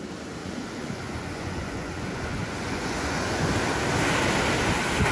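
Ocean surf washing and breaking on a beach, swelling louder in the second half, with wind buffeting the microphone. A short thump near the end.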